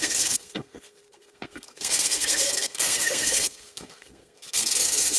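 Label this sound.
sandpaper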